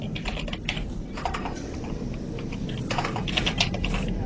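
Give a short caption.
Computer keyboard typing: quick runs of key clicks in bursts.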